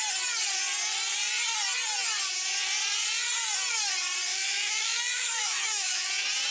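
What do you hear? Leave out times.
Several F2C team-race model aircraft running their 2.5 cc diesel engines at full speed together, a high, buzzing whine whose pitch rises and falls over and over as the models lap the circle.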